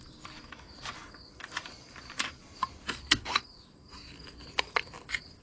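A plastic bar-oil bottle being opened, its foil seal pried and punctured with a pointed tool: an irregular string of sharp clicks, ticks and scrapes. A high, steady pulsing insect chirp runs behind it.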